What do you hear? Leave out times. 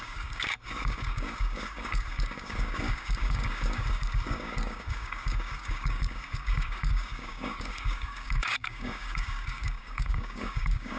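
KTM enduro motorcycle ridden hard along a muddy trail, its engine running under load with constant low rumbling and buffeting.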